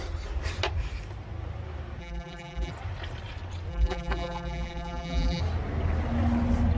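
Coolant sloshing in a plastic tub as it is handled over the engine bay, over a steady low rumble that grows louder towards the end, with a sharp click just under a second in.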